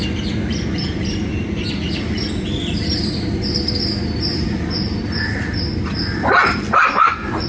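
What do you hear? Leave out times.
Shih Tzu barking.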